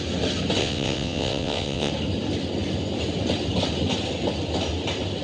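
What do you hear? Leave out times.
Model Class 66 Freightliner locomotive hauling five Tiphook wagons past on a model railway, a steady running hum with rapid clicking of wheels over the track.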